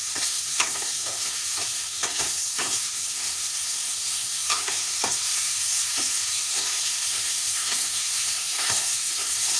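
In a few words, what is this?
frying meat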